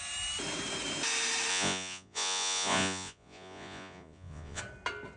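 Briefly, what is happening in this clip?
Cordless drill in several short runs drilling holes through a sheet-metal filing cabinet.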